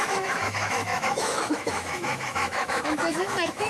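Dogs panting, a quick run of short breaths.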